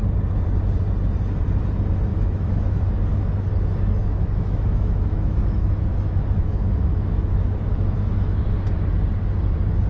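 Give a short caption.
Scania 530S truck's V8 diesel engine running steadily under way, a constant low drone.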